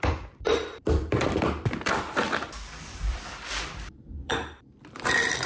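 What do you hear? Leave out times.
Kitchen handling sounds: a string of sharp knocks and taps on a stone countertop.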